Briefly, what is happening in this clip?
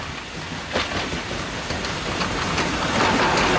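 Ex-LSWR T9 4-4-0 steam locomotive 30120 working a passenger train, its exhaust beats and rail noise growing steadily louder as it approaches.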